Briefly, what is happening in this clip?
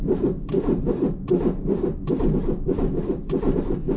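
A Renault 12 Toros's four-cylinder petrol engine cranked on the starter in a cold start.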